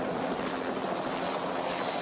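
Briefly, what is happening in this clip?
Helicopter in flight, its rotor blades beating rapidly and evenly over a steady engine noise.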